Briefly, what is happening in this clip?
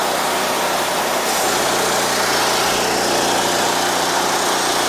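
Wood-Mizer LT15 portable band sawmill running steadily under load, its engine-driven band blade cutting lengthwise through a locust log.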